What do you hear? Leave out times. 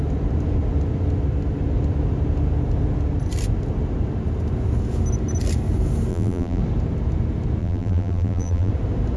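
Steady low road and tyre noise inside a car driving on wet pavement, with a couple of faint clicks.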